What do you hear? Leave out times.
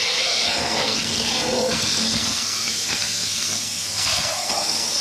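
Kärcher T 10/1 commercial vacuum cleaner running, its hose sucking ash and grit from a log-burning stove's grate.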